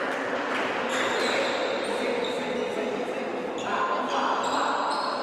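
Echoing sports-hall din of voices on the court and benches, with short, high squeaks of sneakers on the wooden floor from about half a second in, more of them from about three and a half seconds in.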